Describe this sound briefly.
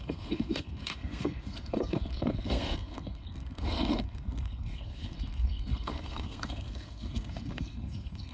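Freshly lit twig kindling fire crackling and popping as resin-soaked birch bark burns.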